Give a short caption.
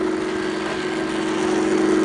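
Tamiya 1/16 Leopard 2A6 RC tank running, its onboard sound unit playing a steady simulated tank engine drone.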